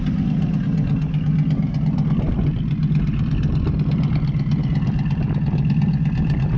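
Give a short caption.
1969 Ford Mustang V8 running with a steady low exhaust note heard at the tailpipes, newly restarted after sitting unused for several years.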